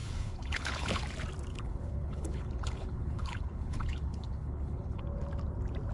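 Steady wind rumble on the microphone with water splashing and lapping around a kayak, plus scattered small clicks and knocks, a short flurry of them about a second in.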